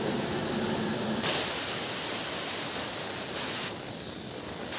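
Steady loud rushing noise from a WAG9 electric locomotive's running equipment, with a high hiss of air cutting in sharply about one and a half seconds in and carrying on.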